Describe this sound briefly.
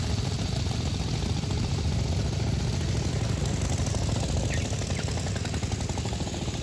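Vintage motorcycle engines running steadily at low revs, with an even throbbing beat.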